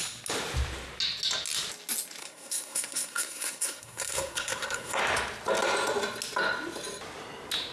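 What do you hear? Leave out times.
Socket wrench working the 12 mm exhaust flange bolts loose: runs of rapid ratchet clicking, with metal clinks and scrapes of the tool and hardware.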